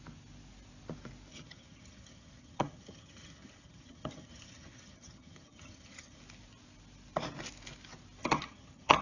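Fluffy slime being poked and squeezed by hand in a plastic tub: faint sticky clicks a second or two apart, then a run of louder pops and crackles near the end as the slime is gathered up.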